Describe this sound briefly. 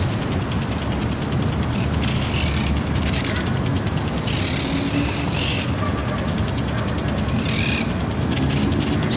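Lawn sprinkler spraying: a steady hiss of water with a rapid, fine ticking, and short, irregular bursts of sharper spray noise throughout.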